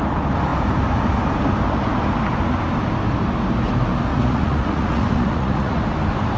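Steady city street traffic, with cars driving past close by.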